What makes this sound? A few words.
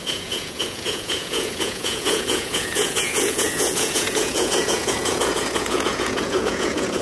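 steam locomotive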